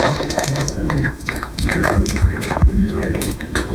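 Small dog chewing and biting a dog chew, faint irregular crunches and clicks.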